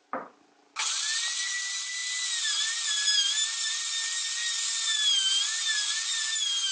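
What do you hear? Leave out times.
A few short scraping strokes of a bench chisel paring pine.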